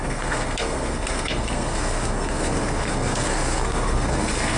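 A few faint, short clicks and taps of hands handling nuts and bolts at a motorcycle frame's transmission mounting plate, over a steady low hum.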